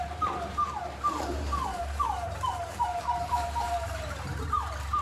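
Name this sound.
whistle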